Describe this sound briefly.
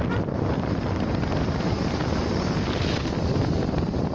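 Wind rushing over the microphone of a moving vehicle, mixed with steady road and engine noise as heavy trucks pass close by.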